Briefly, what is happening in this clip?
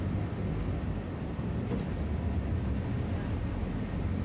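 Steady low rumble of a moving city bus's engine and road noise, heard from inside the cabin.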